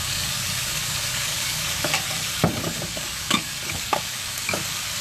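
Oil sizzling steadily in a wok as pieces of pork offal and sliced ginger fry, with about five short sharp clicks scattered between one and a half and four and a half seconds in.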